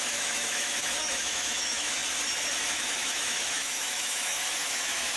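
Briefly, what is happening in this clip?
Band sawmill running steadily, its blade cutting lengthwise through a young teak log on the carriage.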